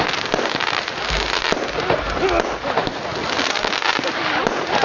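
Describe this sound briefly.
A 36-shot 25 mm consumer firework battery firing shot after shot: repeated launch thumps and bursts, with dense crackling from gold and silver crackler stars, heard from about 80 m away.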